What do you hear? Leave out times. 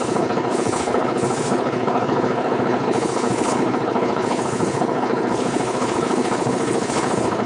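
Compressed air hissing in short bursts from an air hose.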